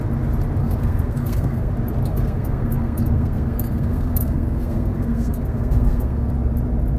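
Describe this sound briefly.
Lancia Musa 1.4 16-valve petrol engine and road noise inside the cabin while driving, through gear changes of its DFN robotized gearbox. The owner describes the shifts as smooth and quick, without hesitation.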